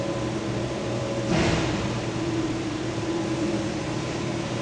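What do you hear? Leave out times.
Steady hum of factory machinery and ventilation.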